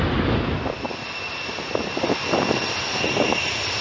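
Pratt & Whitney F117 turbofans of a C-17 Globemaster III landing: a steady high turbine whine over a rumble. The rumble drops abruptly about a second in, leaving the whine.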